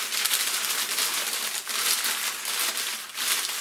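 A sheet of newspaper being crumpled by hand in towards the center into a ball, with dense, continuous crackling and rustling of the paper.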